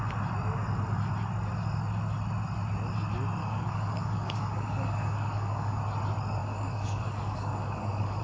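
A steady chorus of crickets and other insects over a constant low hum, with a brief louder sound near the end.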